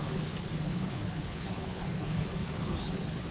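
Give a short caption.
Steady high-pitched chorus of crickets and other insects in summer woods, with a few faint short chirps scattered through it.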